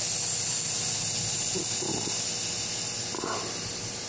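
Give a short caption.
Compressed air hissing from a DVAir 5 hp vertical air compressor, fading steadily. The tank is at its pressure-switch cut-out, just under 150 PSI.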